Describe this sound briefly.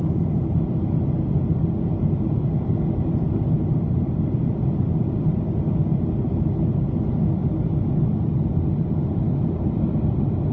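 Steady cabin noise inside a Boeing 777-200 airliner in flight: a constant low rumble of the jet engines and rushing air, heard from a window seat beside the engine.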